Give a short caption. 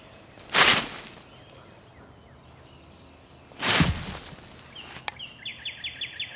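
Turkey call worked in hen yelps.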